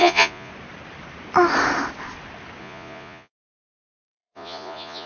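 Short wordless sounds from a girl's voice, once at the start and again about one and a half seconds in, then a fade to silence at a scene change. Faint background sound returns near the end.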